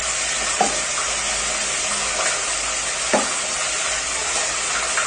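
Food sizzling steadily in a frying pan, with two short soft knocks of a utensil against cookware, one about a second in and another about three seconds in.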